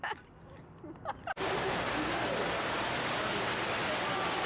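Steady rush of falling water from an indoor waterfall into a rock-lined fish pond, coming in suddenly about one and a half seconds in, with faint voices under it. Before that, a short quiet stretch with a couple of brief voice sounds.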